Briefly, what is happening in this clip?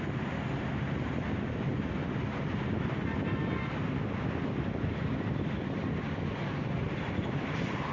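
Steady road traffic noise heard while travelling in a vehicle, with wind on the microphone.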